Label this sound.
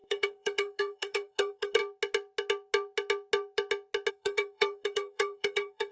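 percussion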